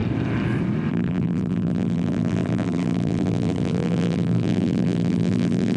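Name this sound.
dune buggy engine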